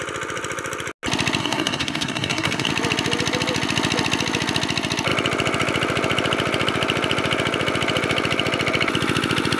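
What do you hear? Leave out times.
Small diesel engine running steadily and driving a water pump.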